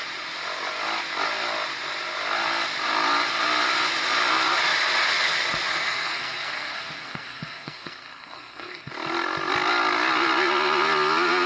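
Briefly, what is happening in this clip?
Dirt bike engine revving up and dropping off again and again as the bike is ridden around a motocross track.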